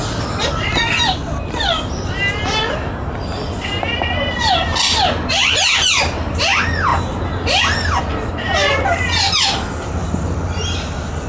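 Australian magpies calling: a series of warbling calls that glide up and down in pitch, loudest and densest about three and a half to nine and a half seconds in.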